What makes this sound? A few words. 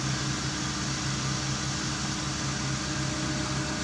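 excavator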